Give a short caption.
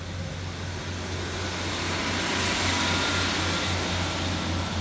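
Class 156 Sprinter diesel multiple unit pulling away under power, its Cummins diesel engines giving a low, throbbing drone with wheel-on-rail noise.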